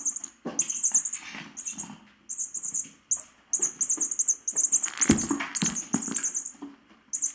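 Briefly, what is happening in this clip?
Kittens playing: short runs of a rapid, high rattling sound with soft paw thumps.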